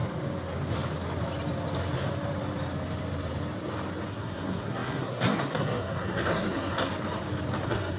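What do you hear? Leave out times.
Diesel engines of Komatsu crawler excavators running steadily, with irregular metal clanks and knocks.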